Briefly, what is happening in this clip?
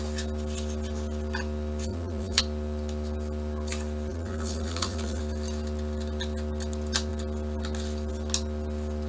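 Origami paper being folded and creased by hand on a wooden tabletop.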